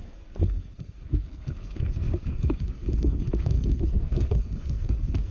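Wind buffeting the microphone over the rumble of the Commencal Meta Power SX e-mountain bike's tyres on a dirt trail, with frequent sharp rattles and knocks from the bike over bumps. The rumble eases briefly about half a second in.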